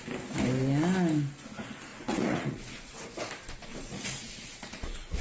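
Rolled inflatable stand-up paddle board being stuffed into its backpack bag: irregular rustling of stiff PVC and bag fabric with small knocks and bumps.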